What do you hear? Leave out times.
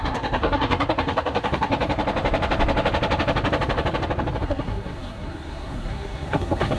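2ft-gauge 0-4-2T tank steam locomotive No.6 'Mr G' approaching with its train.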